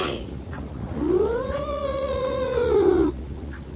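Domestic cat giving one long, drawn-out meow of about two seconds, starting about a second in, rising and then falling in pitch before cutting off. A brief breathy noise comes just before it at the start.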